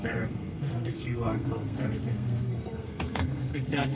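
Indistinct talking over a steady low hum of background hall noise.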